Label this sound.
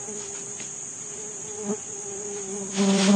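insect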